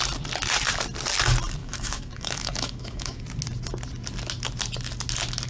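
Foil wrapper of a trading-card pack being torn open and crinkled in the hands: a quick run of crackles, loudest about one and a half seconds in, then lighter crinkling as the cards come out.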